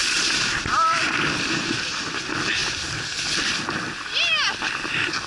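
Snowboard sliding and scraping over soft, tracked-up snow, with one sharp knock about half a second in.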